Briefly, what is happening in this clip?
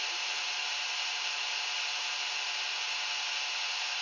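Milling machine spindle running a slitting saw on its arbor: a steady whine made of many high tones.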